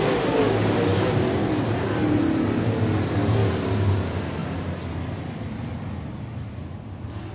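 Dirt super late model race cars' V8 engines running as the field backs off under a caution, the pitch dropping and the sound slowly fading away.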